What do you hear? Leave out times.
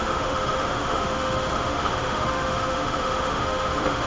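Steady electrical hiss and hum from a low-grade webcam microphone, unchanging throughout.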